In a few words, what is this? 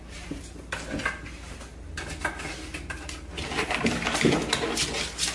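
dog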